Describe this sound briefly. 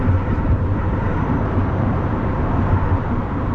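Steady motorway driving noise: a continuous rush of road and wind noise over a low, even drone, with no change in pace.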